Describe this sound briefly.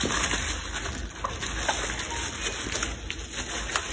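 Plastic packaging crinkling and rustling with many small crackles as a plastic-wrapped magazine is slid out from among the bubble wrap in a cardboard box.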